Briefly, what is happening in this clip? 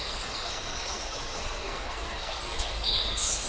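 Nature ambience.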